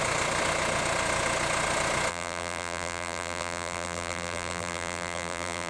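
New Holland T4050 tractor's diesel engine idling steadily.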